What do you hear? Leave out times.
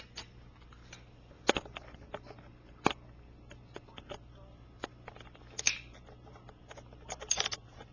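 Handling noise from a handheld camera: scattered irregular clicks, taps and rubbing, a few louder knocks, over a steady low hum.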